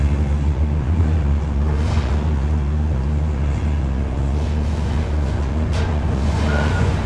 Rusfin, Magallanes y la Antártica Chilena, Chile - storm log - russfin sawmill
busy sawmill, wind 20 km/h, ZOOM F1, XYH-6 cap
Forestal Russfin, 1.2MW central power station using forestry biomass, for a lenga wood sawmill in the middle of Tierra del Fuego.
20 February 2021, ~17:00